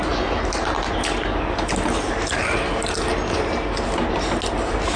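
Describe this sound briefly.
A person chewing and biting food, with scattered short crunchy clicks, over a steady low background rumble.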